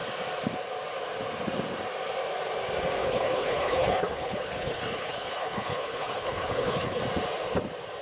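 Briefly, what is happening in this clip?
Jet airliner engines running, a steady roar with a faint whine above it. Wind buffets the microphone in the first part. The sound changes abruptly a few times, as at cuts between shots.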